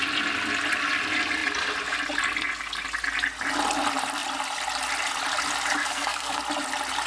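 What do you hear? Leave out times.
Toilet in a restroom stall flushing.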